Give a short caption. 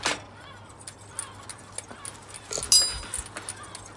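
Rear wheel and chain of a 3-speed bicycle with a Sturmey-Archer hub gear running as the cranks are turned to test the gears, with scattered metallic clicks from the drivetrain.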